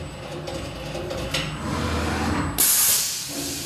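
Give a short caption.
SkyfireCNC SVM1VMC mill's automatic tool changer swapping a BT30 tool.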